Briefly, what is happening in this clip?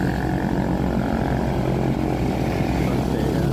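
Steady motorcycle engine and wind rumble while riding through city traffic, with other motorbikes and cars passing close by.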